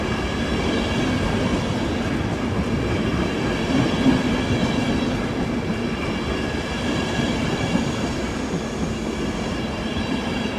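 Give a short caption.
ÖBB double-deck passenger train running past along the platform.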